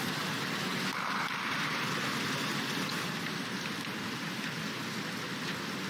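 Steady background noise of an indoor swimming arena, with a few short clicks, two close together about a second in.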